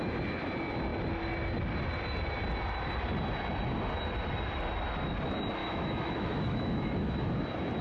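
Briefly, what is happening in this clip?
Jet engines of a KLM Airbus A330-300 airliner running loudly and steadily, a dense rushing noise with a steady high whine over it.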